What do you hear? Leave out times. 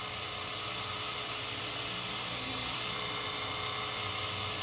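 Miniature Sherline CNC cam grinder on its last grinding pass along a small camshaft: a steady motor hum and hiss.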